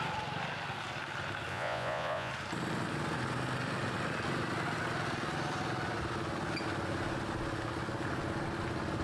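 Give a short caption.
Several small underbone motorbikes ride past in a group, their engines running steadily. The sound changes abruptly a few times as the scene cuts.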